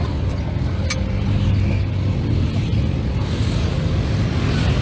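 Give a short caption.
Steady low rumble of road traffic.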